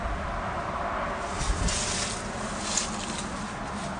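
Outdoor rustling and handling noise from a handheld camera, with low wind rumble on the microphone and two brief louder rustles about two and three seconds in.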